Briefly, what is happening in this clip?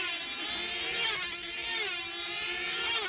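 High-pitched whine of several F2C team-race control-line model aircraft engines, small 2.5 cc model diesels, running flat out as the planes lap the circle.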